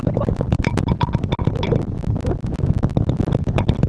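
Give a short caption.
Pestle pounding and mashing chopped olives in a heavy mortar.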